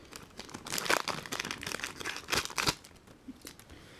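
Foil trading-card booster pack wrapper crinkling and tearing as it is opened by hand, in irregular rustles that are loudest about a second in and just before three seconds.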